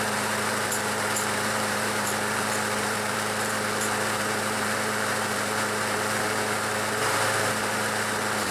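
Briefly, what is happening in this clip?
Briggs & Stratton single-cylinder engine on a Craftsman push lawn mower being pull-started.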